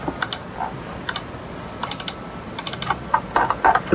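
Typing on the keyboard of an early-2006 15-inch MacBook Pro: short key clicks in small clusters, a few spread out at first and a quicker run toward the end.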